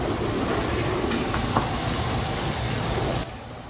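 Steady hissing noise from the footage's own sound, with no clear tone or rhythm and a few faint clicks in the middle. It cuts off abruptly about three and a half seconds in.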